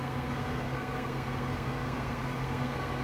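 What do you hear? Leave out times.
PC cooling fans and power supply running: a steady hum with a few constant tones over a light hiss, unchanging while the machine sits under a memory stress test.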